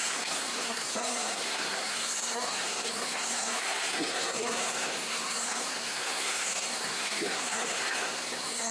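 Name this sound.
insect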